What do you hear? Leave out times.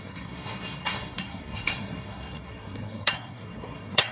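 Hammer blows on a steel drift held against a tractor's front wheel hub, knocking the spindle check nut loose. A few lighter knocks.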